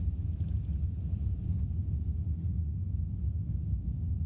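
Steady, deep rumble of an Airbus A380 heard inside the passenger cabin during its takeoff run: the jet engines and the wheels on the runway.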